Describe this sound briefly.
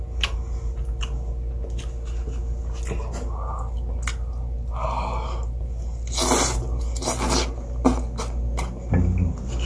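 Close-up mouth sounds of someone chewing marinated pork ribs: irregular wet smacks and clicks, over a steady low hum.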